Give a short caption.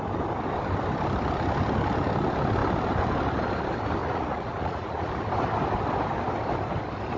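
A vehicle engine running with road and wind noise while driving along a paved road.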